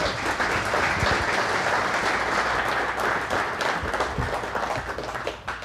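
Audience applauding: many hands clapping together in a dense, even patter that dies away near the end.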